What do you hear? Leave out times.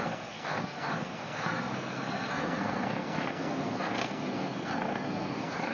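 Scania V8 diesel truck engine running through triple straight-pipe side exhausts.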